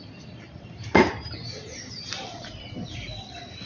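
A single heavy cleaver chop through a slab of beef into a wooden chopping block, about a second in.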